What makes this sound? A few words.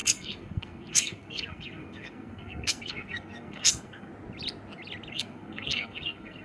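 budgerigar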